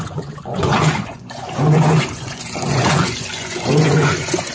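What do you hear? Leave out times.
Electrolux LB12Q top-loading washing machine agitating in water.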